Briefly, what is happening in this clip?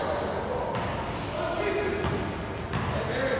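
A basketball being dribbled on a hardwood gym floor during play, with indistinct shouts from players and spectators, echoing in a large gym.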